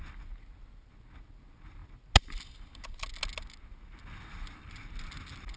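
Low rumble of wind on the microphone with rustling movement noise, broken by one sharp crack about two seconds in and a quick run of clicks about a second later.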